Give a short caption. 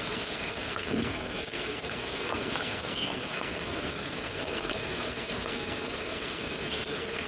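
Forest ambience: insects keeping up a steady high-pitched drone, with a few faint clicks scattered through it.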